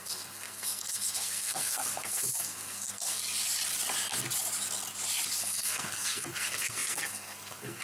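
Glossy pages of an Army Painter painting guide booklet being flicked through by hand: a run of paper rustles and page flaps with many short crisp strokes.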